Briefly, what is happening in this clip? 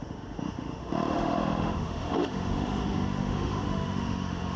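2024 Yamaha YZ250F's 250cc four-stroke single-cylinder engine on a ridden dirt bike, revving up and falling back over and over as the throttle is opened and closed, with several brief dips in engine note as the throttle is chopped.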